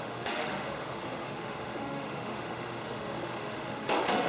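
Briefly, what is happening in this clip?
Sharp smacks of baseballs hitting leather gloves, four in all.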